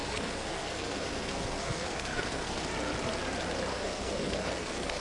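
Steady, even rain-like hiss of water, typical of a diving pool's surface sprayers, with the hall otherwise hushed.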